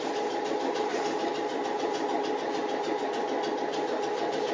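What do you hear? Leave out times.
Randen Mobo 21-type retro tram running, heard from inside the car: a steady two-note motor hum over wheel and rail noise.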